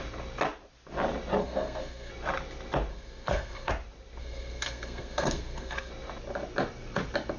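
A screwdriver tip picking and scraping inside a turkey wing humerus to break up the spongy marrow, giving irregular sharp clicks and scrapes. Near the end a knife blade scrapes at the bone's end.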